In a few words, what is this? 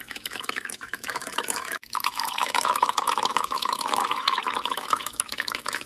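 tap water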